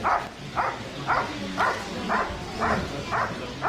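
German Shepherd barking steadily at a helper hidden in the blind, about two sharp barks a second in an even rhythm: the hold-and-bark of IGP protection work.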